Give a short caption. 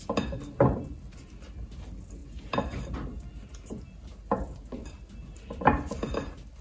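Silicone spatula scraping and knocking against a glass mixing bowl as it stirs flour, in irregular strokes.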